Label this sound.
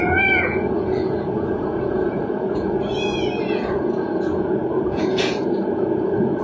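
cat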